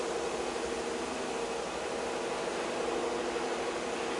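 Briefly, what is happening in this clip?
Electric motor and screw drive of a screw cold press running, a steady mechanical hum with several held tones.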